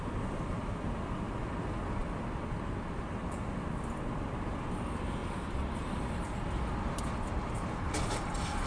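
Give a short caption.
Steady road noise from inside a car driving on a wet highway: tyre and wind noise.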